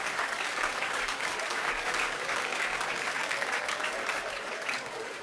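Live theatre audience applauding with dense, steady clapping that eases slightly near the end.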